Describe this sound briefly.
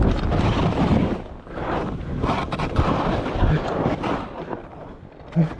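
Skis scraping and chattering over snow on a descent, with wind buffeting the microphone.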